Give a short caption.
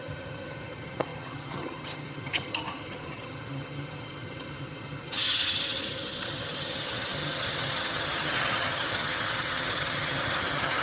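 Vevor 210A TIG welder's arc on mild steel.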